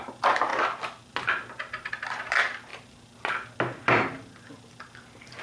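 Spoon and large plastic sour cream tub being handled: a string of short clicks, scrapes and knocks, the sharpest about four seconds in.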